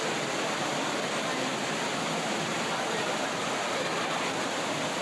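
Steady rushing noise, like running water, with faint voices underneath.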